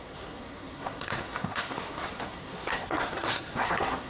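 Pages of a picture book being turned and handled: a string of faint paper rustles and small clicks starting about a second in.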